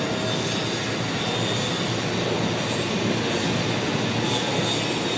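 Angle grinder running steadily against steel: a harsh, even grinding noise with a faint high whine.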